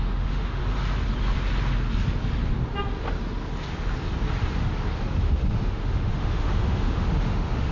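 Steady low rumble of a car driving slowly, with wind noise on the microphone.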